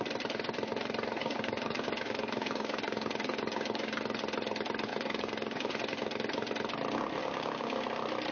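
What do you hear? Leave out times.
Suzuki DF 2.5 single-cylinder four-stroke outboard running steadily with its lower unit in a bucket of water, on a carburettor newly fitted with larger main and pilot jets.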